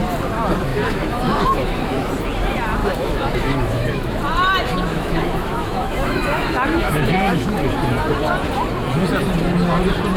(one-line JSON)
{"title": "cologne, altstadt, alter markt, weihnachtsmarkt", "date": "2008-12-23 17:47:00", "description": "abendliche ambience des traditionellen weihnachtsmarktes auf dem kölner alter markt\nsoundmap nrw - weihnachts special - der ganz normale wahnsinn\nsocial ambiences/ listen to the people - in & outdoor nearfield recordings\nsoundmap nrw - weihnachts special - der ganz normale wahnsinn\nsocial ambiences/ listen to the people - in & outdoor nearfield recordings", "latitude": "50.94", "longitude": "6.96", "altitude": "58", "timezone": "Europe/Berlin"}